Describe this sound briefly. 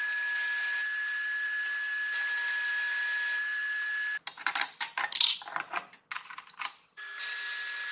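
MIG welding on a steel square-tube frame: a steady hiss of the arc with a high steady tone.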